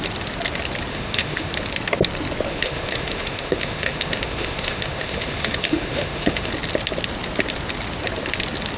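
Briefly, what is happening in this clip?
Underwater reef ambience picked up through a camera's waterproof housing.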